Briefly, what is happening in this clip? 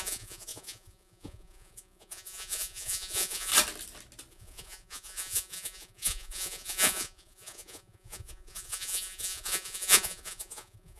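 Foil wrappers of Topps Allen & Ginter Chrome baseball card packs being torn open and crinkled, one pack after another.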